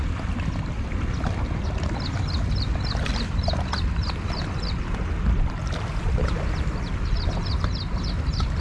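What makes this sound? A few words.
cast net, bird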